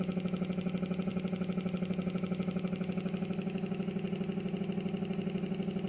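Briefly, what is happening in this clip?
Belt-driven piston air compressor running steadily under load, a constant hum with fast even pulsing from the pump, as it pumps the tank up past 100 psi toward its pressure-switch cut-out.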